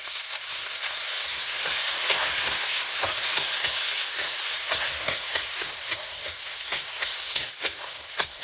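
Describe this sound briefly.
Chopped tomatoes and onion frying in plenty of oil in a steel kadhai.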